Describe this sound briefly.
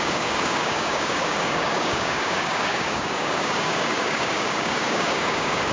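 Fast-flowing stream rushing and splashing over rocks, a steady roar of water.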